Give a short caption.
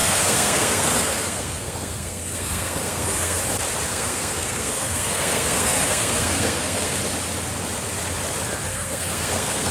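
Small sea waves breaking and washing up a sandy beach.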